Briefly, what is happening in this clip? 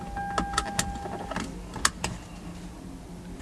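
Car seat belt being pulled across and buckled: a few sharp clicks.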